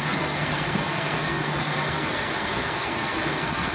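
A vehicle engine idling, a steady low hum that fades out a little over halfway through.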